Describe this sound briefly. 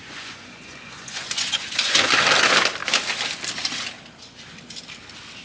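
Dry rustling and crinkling of a large pine cone being handled, its woody scales scraping.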